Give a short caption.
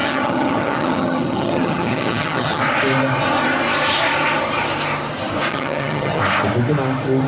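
Kerosene turbine engine of a large-scale model Hawker Hunter jet flying past.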